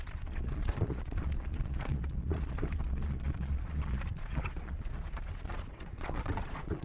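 Mountain bike descending a rocky gravel singletrack: tyres crunching over loose stones, with the bike rattling and knocking on the rocks and wind rumbling on the microphone.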